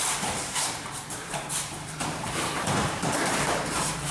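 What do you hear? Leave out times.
Grappling scuffle on foam floor mats: feet shuffling and stamping irregularly.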